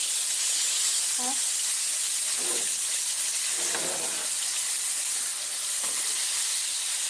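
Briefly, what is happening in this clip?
Seasoned beef steaks frying in hot oil in a nonstick pan: a loud, steady sizzle, with tongs now and then moving the meat.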